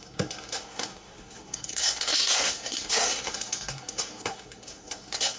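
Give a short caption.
Foil wrappers of Bowman Chrome trading-card packs crinkling and tearing as packs are opened, with the cards handled and sorted, in irregular bursts of rustling and clicks.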